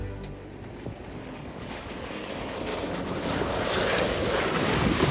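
A rushing spray of muddy water from an off-road truck ploughing through a mud puddle, building over about four seconds and falling away near the end.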